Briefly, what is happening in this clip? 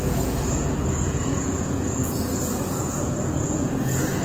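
Insects chirring in a steady, high-pitched drone, with a few faint scrapes of chalk on a blackboard as short lines are drawn.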